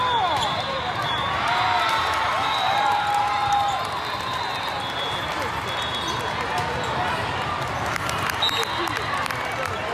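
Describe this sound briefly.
Busy hall of a multi-court volleyball tournament: overlapping chatter and shouts from players and spectators, volleyballs being struck and bouncing with sharp smacks, and sneakers squeaking on the court floor.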